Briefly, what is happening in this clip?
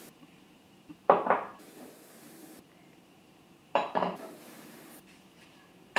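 Kitchenware clinking: a handful of separate sharp knocks of containers against a bowl as ingredients go in.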